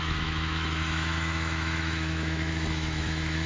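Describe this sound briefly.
A small engine running steadily at an even, unchanging pitch.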